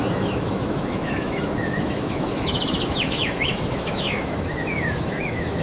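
Several wild birds chirping and calling in short, sliding notes, with a quick trill about two and a half seconds in, over a steady background hiss.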